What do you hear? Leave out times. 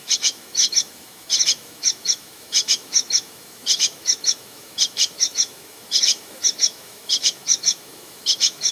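Parakeets at a tree-hole nest calling.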